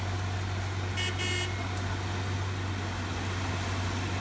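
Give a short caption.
Cold milling machine (asphalt road planer) running steadily, its diesel engine droning under load while it mills the pavement and conveys the millings into a dump truck.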